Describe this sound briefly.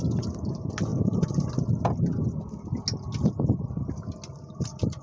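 A steady low rumble, with scattered small clicks and wet spatters as a squid is shaken off its jig into a plastic basket.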